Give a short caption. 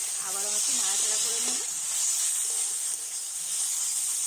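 Ridge gourd slices sizzling as they fry in mustard oil in a metal kadai, with a steady frying hiss. They are being stirred and turned with a metal spatula.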